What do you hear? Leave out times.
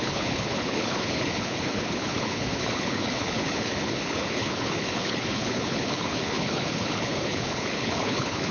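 Shallow stream water rushing over a rock ledge in a small rapid: a steady rush of whitewater.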